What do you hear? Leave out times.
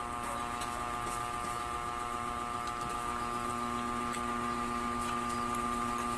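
Steady electrical hum, with a few faint, soft clicks of chewing fried tofu now and then.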